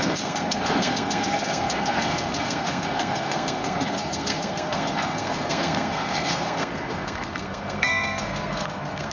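Diesel switcher locomotive running slowly past, its wheels making rapid clicking over the rails along with the steady engine sound. About eight seconds in, a short horn blast of several steady notes sounds for under a second.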